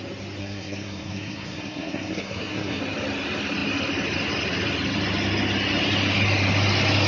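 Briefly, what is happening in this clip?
A motor vehicle engine running and growing steadily louder.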